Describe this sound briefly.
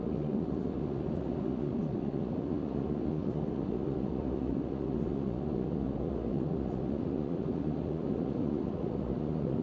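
Airbus A320 cabin noise in flight, heard from a window seat over the wing: the deep, steady rush of the engines and airflow, with a faint steady hum.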